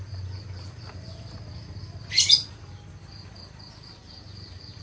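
Insects chirring steadily in a fast, even pulse, with a short, bright bird chirp about two and a half seconds in.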